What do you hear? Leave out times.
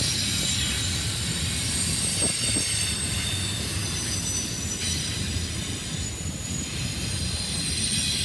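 A CSX double-stack container freight train passes with a steady rumble of wheels on rail.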